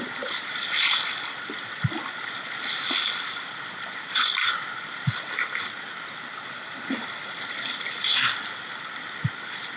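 Shovel working wet river gravel and stones: irregular scrapes and low knocks, the loudest about halfway through, over the steady rush of the river.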